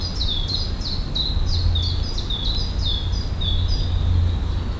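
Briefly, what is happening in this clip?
A small songbird singing.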